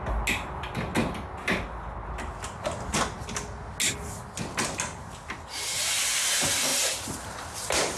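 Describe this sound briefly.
Yellow plastic tubes being cut and handled on a workbench: a run of sharp clicks and clatters.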